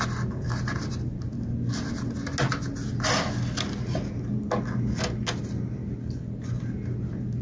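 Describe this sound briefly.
Small screwdriver scraping and clicking against corroded screws in an autoharp's wooden frame as they are worked loose.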